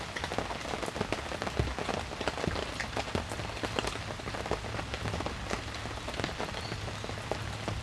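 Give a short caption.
Heavy rain falling steadily on a camp tarp and the forest leaves.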